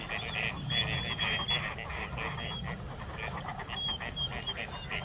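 Ducks calling in a dense, continuous chorus of short repeated quacks, with one brief high squeak about three and a half seconds in.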